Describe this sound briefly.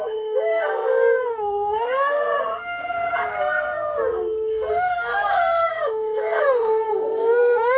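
Huskies howling through laptop speakers: long, wavering howls that slide up and down in pitch and overlap one another.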